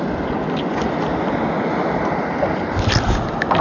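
Steady wash of water and wind against a small fishing boat, with a few sharper water slaps against the hull a little after two and a half seconds in.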